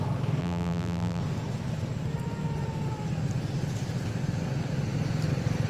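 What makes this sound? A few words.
engine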